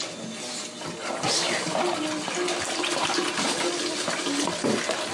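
Water running steadily from a tap, with faint voices behind it.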